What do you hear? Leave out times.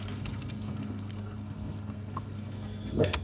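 Kitchen sounds at a steel sink: a steady low hum with running water and a few sharp clanks of a pot against a metal strainer.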